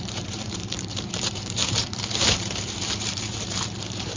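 Plastic bag crinkling in irregular bursts as an item is pulled out of it, loudest about halfway through.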